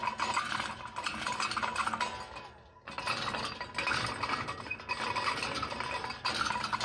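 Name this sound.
steering wheel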